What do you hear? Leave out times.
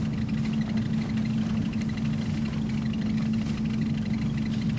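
An engine running steadily: a constant low hum with no change in pitch.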